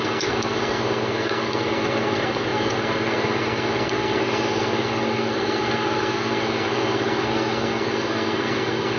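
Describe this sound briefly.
A steady machine hum with several fixed tones runs at an even level, like a motor running nearby, with a few small sharp clicks of screws and a screwdriver on the pump's metal body.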